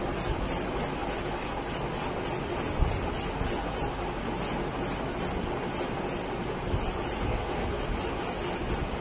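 Charcoal pencil scratching on paper in quick, short repeated strokes, about three to four a second with a couple of brief pauses, as hair is drawn in.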